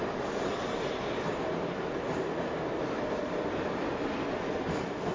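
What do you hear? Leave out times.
New York City subway train in an underground station, a loud steady rumble of wheels on rail.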